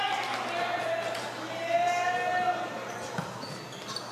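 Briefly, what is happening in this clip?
Echoing gymnasium noise: voices calling out across the hall and scattered sharp thuds of volleyballs bouncing and being hit on the hardwood courts.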